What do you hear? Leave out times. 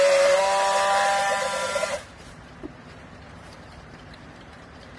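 Battery-powered handheld strapping tool working a yellow plastic strap around a compressed bale, tensioning and sealing it. There are two short motor whirs.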